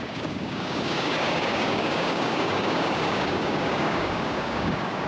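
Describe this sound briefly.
Waves breaking and washing up a sand-and-shingle beach.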